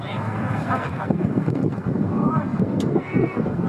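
Indistinct shouts and calls from soccer players and sideline spectators across the field, a few short calls rising and falling in pitch, over a steady hiss of wind on the microphone. A single sharp knock comes about three seconds in.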